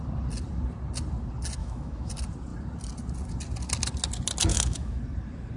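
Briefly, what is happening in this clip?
Cicada on concrete being prodded with a twig.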